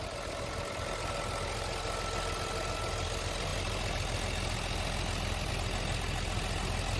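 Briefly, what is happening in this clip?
Scania R 450's 13-litre inline-six diesel idling steadily, heard up close at the open engine bay with the cab tilted forward.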